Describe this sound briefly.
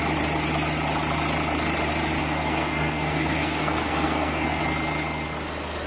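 Truck-mounted borewell drilling rig running: a loud, steady engine and compressor drone with a hiss of air blowing through the borehole. The tone shifts slightly.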